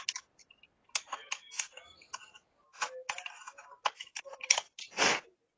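Computer keyboard typing: irregular runs of keystroke clicks with short gaps between them.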